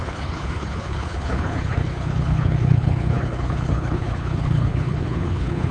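Steady low rumble of a running vehicle, growing a little louder about one and a half seconds in.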